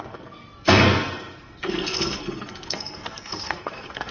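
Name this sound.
thud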